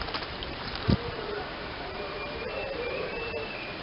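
Small bird bathing in a shallow water dish: faint splashing and flicking of water in the first half second, then a single low thump about a second in. A faint wavering buzz runs through the rest.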